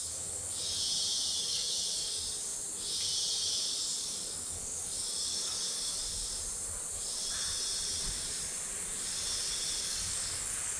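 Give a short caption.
Tropical forest insect chorus: a steady very high-pitched drone.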